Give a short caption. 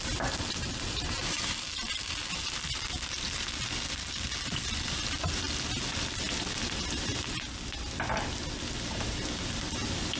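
Chopped green onion sizzling in hot oil in a nonstick frying pan, a steady hiss throughout.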